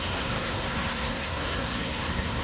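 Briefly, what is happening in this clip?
Jet airliner engines at high power as an Airbus A321neo climbs out after take-off.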